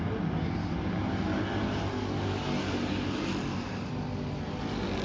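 Several dirt-track race car engines running together as the cars circle the oval, their engine notes overlapping.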